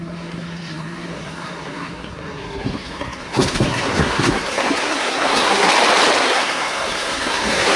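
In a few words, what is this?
waves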